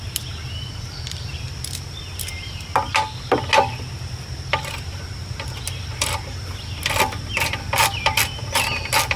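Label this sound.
ratchet wrench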